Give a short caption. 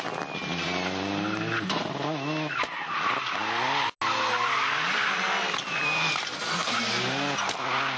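Peugeot 206 WRC rally car's turbocharged four-cylinder engine revving hard, its pitch climbing and falling again and again through gear changes and lifts, with some tyre squeal.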